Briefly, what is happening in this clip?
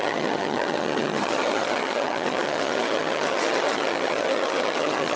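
Freight cars of a long CN train rolling past over a steel girder bridge: a steady, unbroken run of wheel and rail noise with no let-up.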